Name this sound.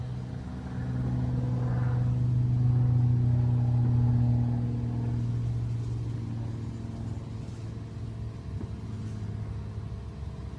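airplane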